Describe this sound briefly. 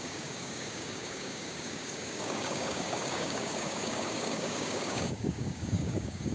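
Steady rushing of a fast mountain stream, the glacial nala, as an even noise whose loudness jumps at several abrupt cuts.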